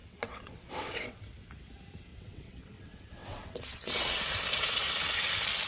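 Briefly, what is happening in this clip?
Sliced onions and garlic going into hot oil in a metal kadai.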